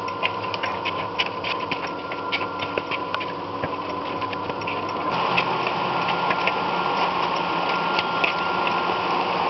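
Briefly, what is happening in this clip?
Hands kneading bread dough in a plastic bowl.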